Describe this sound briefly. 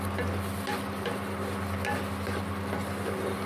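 A wooden spatula stirring and scraping a thick curry of stink beans and shrimp around a nonstick wok, with scattered sharp taps of the spatula on the pan and the wet sauce sizzling gently. A steady low hum runs underneath.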